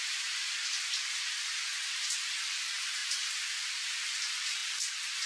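Steady summer rain falling on a river and riverside trees: an even hiss broken by a few sharp drop ticks, the loudest about four and a half seconds in.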